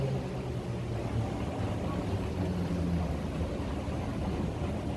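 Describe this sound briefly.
Steady city traffic and transit noise.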